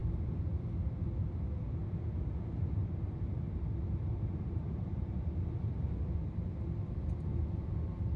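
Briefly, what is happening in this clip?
Inside the cabin of a Boeing 777-300ER on approach with flaps extended: a steady low rumble of airflow and its GE90 engines.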